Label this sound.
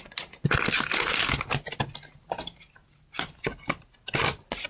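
card pack wrapper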